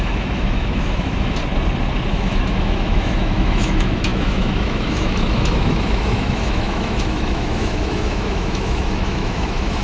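Rear-mounted diesel engine of a Mercedes-Benz OU 500 RF 2542 double-decker coach running steadily with a low rumble, heard close beside its engine bay. A brief hiss comes near the end.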